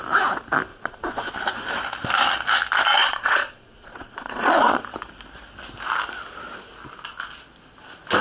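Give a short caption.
Handling noise: irregular rustling, scraping and clicking as the phone is moved and a small object is picked up, with a few sharp knocks.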